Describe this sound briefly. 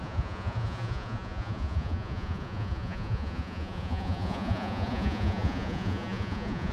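Downtown street traffic.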